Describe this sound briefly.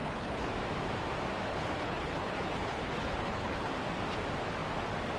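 Whitewater rapids rushing over rocks: a steady, unbroken rush of water.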